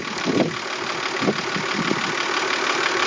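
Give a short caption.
Angle grinder grinding a steel railway rail, a steady hissing grind.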